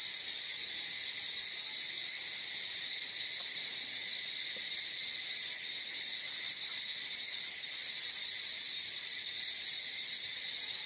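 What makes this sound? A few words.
insects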